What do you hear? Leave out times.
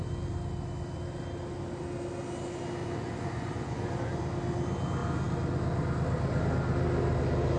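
E-flite Blade mSR micro RC helicopter in flight, its motors and rotors giving a steady whine that shifts slightly in pitch as it manoeuvres, over a constant low rumble.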